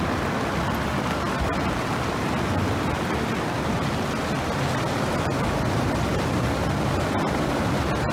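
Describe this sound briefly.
Steady rushing of the Kyll river in flood, high brown water pouring fast along its banks.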